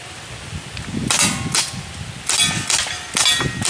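Handgun shots fired in quick succession at steel plates: six sharp cracks about half a second apart, starting a little over a second in, each with a brief metallic ring.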